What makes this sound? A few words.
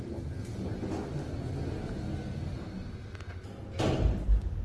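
lift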